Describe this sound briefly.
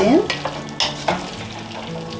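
Slotted wooden spoon stirring diced chicken, onion and peppers in an enameled cast-iron Dutch oven, with a light sizzle from the sautéing meat. A few sharp knocks and scrapes of the spoon against the pot.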